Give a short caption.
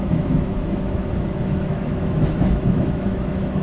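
Comeng electric suburban train from inside the carriage.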